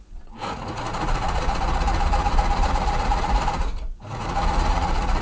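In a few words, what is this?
sewing machine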